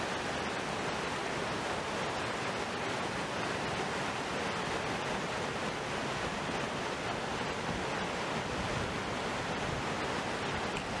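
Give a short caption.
Floodwater of the Katerles river rushing fast and steadily, a loud even roar of water.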